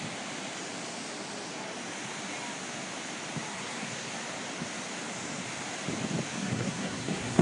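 Steady, even rush of a whitewater rapid on a river running high, with white water pouring around boulders. From about five and a half seconds in, irregular low gusts of wind buffet the microphone over the water noise.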